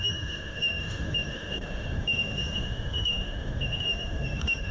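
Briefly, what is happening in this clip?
Steady insect chorus.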